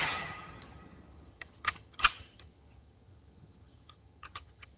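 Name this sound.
rifle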